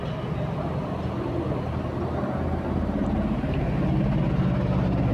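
A low, steady engine hum that slowly grows louder, like a motor vehicle running and drawing nearer.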